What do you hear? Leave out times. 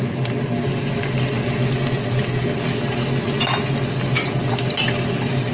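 Diced onion and chunks of raw meat sizzling in a stainless steel pot while a wooden spoon stirs them.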